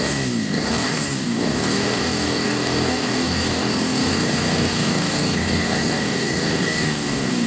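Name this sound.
brush cutter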